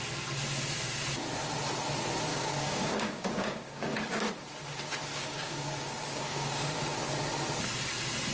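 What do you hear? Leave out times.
Faucet running a steady stream of water into a bathroom sink, splashing in the basin.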